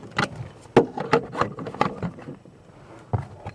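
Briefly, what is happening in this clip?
Scattered clicks, knocks and rattles of hand tools and metal parts being handled under a truck's dashboard, irregular and without a steady rhythm, with quieter stretches between.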